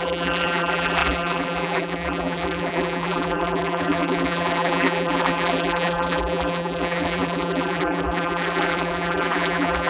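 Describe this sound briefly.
A level-crossing bell rings.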